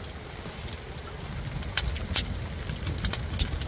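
Split firewood burning in a stone fire pit, crackling: quiet at first, then sharp pops starting about halfway through, one loud pop among them, coming more often toward the end.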